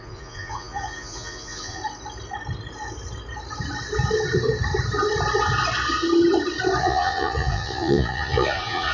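Small crawler bulldozer working as it pushes soil and rock: its diesel engine runs with a rough rumble, and the noise grows louder about halfway through as the machine works the pile.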